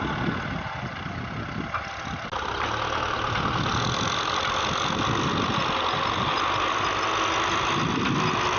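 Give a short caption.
Diesel farm tractors working a field: first a distant tractor pulling a disc harrow, its engine under an uneven low rumble of wind on the microphone.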